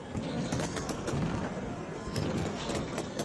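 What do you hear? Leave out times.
Aerial firework shells bursting in a display.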